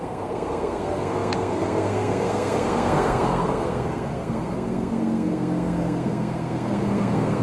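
Motor vehicle engine passing on the road, its pitch shifting and sliding lower, over steady wind and road noise from a bicycle-mounted camera. A single light click about one and a half seconds in.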